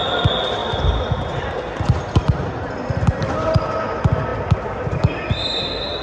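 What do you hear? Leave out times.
Indoor volleyball rally on a sports court: sneakers squeaking on the floor in short high squeals, sharp knocks of the ball being hit, and players' voices calling in the background of a large hall.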